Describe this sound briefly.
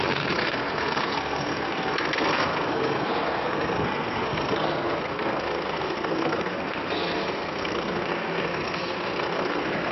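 Tyres and drivetrain of a tadpole recumbent trike rolling steadily over a concrete path.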